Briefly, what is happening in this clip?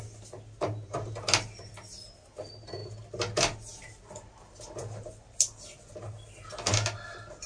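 Irregular clicks, taps and rattles of hands handling and joining electrical wires, over a steady low hum.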